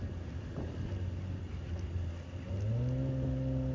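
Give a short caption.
Jeep engine running at low revs while crawling over a rough off-road trail, with frequent knocks and rattles from the vehicle bouncing over rocks.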